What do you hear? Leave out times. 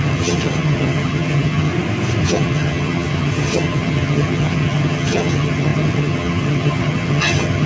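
A kitchen knife chopping carrot on a wooden cutting board.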